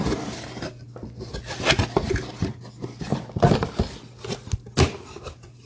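Cardboard product box being handled and opened: scattered scrapes and rustles with a few sharp knocks and taps, the loudest about midway and another a second or so later.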